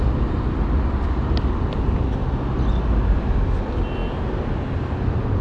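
Steady rushing of a fast-flowing stream, an even noise strongest at the low end.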